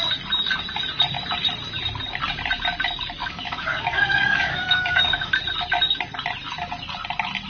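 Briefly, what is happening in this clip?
Chickens clucking and calling in short bending notes, over a dense patter of quick clicks.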